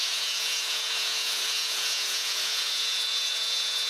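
Cordless angle grinder running steadily under load, its disc grinding down the wood of a Christmas tree's trunk, with a constant high whine.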